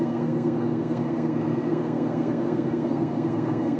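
Boeing 737-800 cabin noise during the climb after takeoff: a steady drone of the CFM56 jet engines and rushing air, with a constant low hum.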